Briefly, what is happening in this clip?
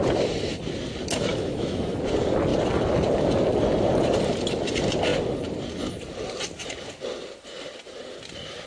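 Mountain bike ridden fast down a dirt trail: steady rush of tyre and riding noise with many short clicks and rattles from the bike over bumps.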